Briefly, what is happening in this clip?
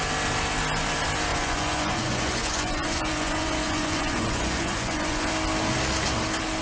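BMW E36 straight-six race engine heard from inside the cockpit at racing speed.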